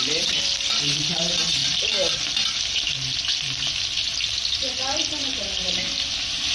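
Birthday-cake fountain sparkler candle burning with a steady crackling hiss, with voices talking under it; the hiss stops suddenly at the very end.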